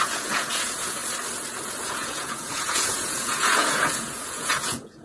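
Hand-held bidet sprayer spraying a steady jet of water around the toilet and tiled floor, cutting off sharply near the end.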